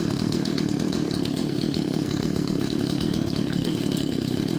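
Two-stroke chainsaw idling steadily, set down on the ground with its chain brake locked.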